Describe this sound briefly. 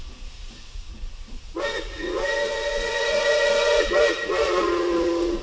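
Steam whistle of a 2-8-0 steam locomotive, sounding several notes at once.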